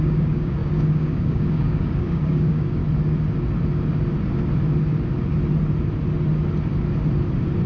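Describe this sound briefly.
Steady cabin drone of an Airbus A319 taxiing slowly at low engine power, heard inside the cabin over the wing: an even low rumble with a steady low hum through it.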